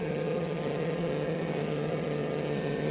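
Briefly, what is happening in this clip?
Mosquito Air ultralight helicopter in flight, heard on board: its engine and rotor running at a steady, constant speed, a steady hum.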